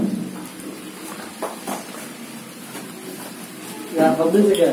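A person's voice at the very start and again about four seconds in, too indistinct for words. Between them come two light knocks of kitchen handling, over a faint steady high hiss.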